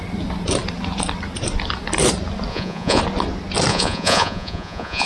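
Footsteps crunching on a rocky trail, an irregular walking pace of short sharp steps with one louder step about four seconds in.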